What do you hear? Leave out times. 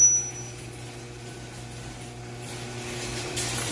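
Electric overhead garage door opener running with a steady motor hum as the door rises.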